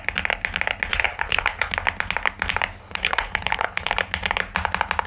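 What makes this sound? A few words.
mechanical keyboard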